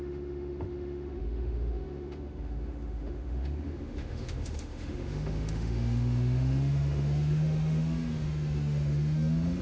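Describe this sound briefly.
Jeep Wrangler engine pulling through a river crossing, heard from inside the cab.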